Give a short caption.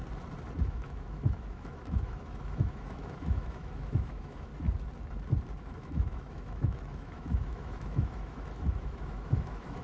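Car windshield wipers sweeping in a steady rhythm of low thumps, heard from inside the car, with heavy rain on the car.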